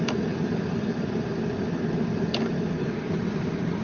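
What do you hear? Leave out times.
Dosa cooking in a non-stick frying pan on a hob.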